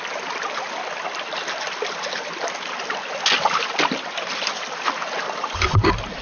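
Stream water running steadily, with a few sharp clicks partway through and low rumbling bumps near the end.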